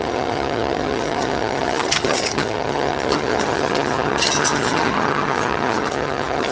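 A steady mechanical hum with a few light clicks and knocks scattered through its middle.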